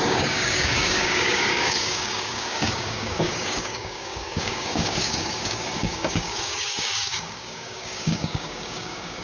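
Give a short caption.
Wet/dry shop vacuum running, sucking dirt and rust debris off a truck's cab floor, with scattered clicks as debris goes up the hose.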